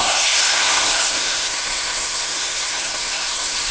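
Raw steaks sizzling in a hot frying pan as they are laid in with tongs: the steady hiss of the start of a sear.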